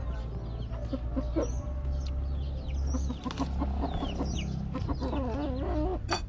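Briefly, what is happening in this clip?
Chickens clucking in short, repeated calls.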